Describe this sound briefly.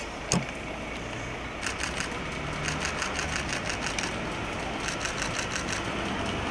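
A car engine idling steadily.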